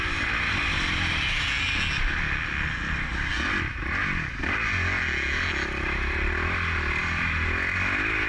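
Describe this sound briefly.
Honda CRF motocross bike's single-cylinder four-stroke engine revving up and falling back again and again as it is ridden around a dirt track, heard close from a camera mounted on the bike.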